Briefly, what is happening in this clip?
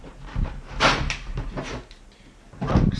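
Cardboard box being opened and a hard plastic tool case slid and lifted out of it.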